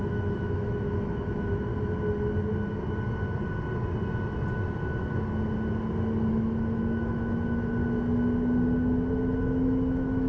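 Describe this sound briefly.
Boeing 737 MAX 8 engines (CFM LEAP-1B) heard from inside the cabin while the jet taxis: a steady rumble with a hum and whine.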